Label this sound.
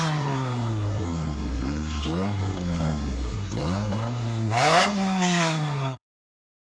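car exhaust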